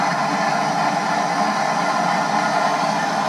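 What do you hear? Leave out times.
Handheld propane torch burning with a steady hiss, its flame held into the burner pot of a homemade waste-oil heater to light the vegetable oil.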